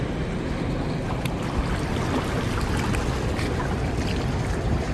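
Steady seaside background noise: wind and small waves lapping against the breakwater rocks, with a few faint ticks.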